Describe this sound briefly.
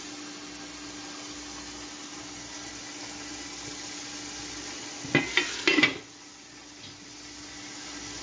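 Meat frying in oil in a frying pan: a loud steady sizzle.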